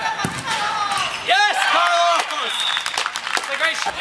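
Players shouting and yelling during a soccer game, with sharp knocks from the ball about half a second in and twice around three seconds in.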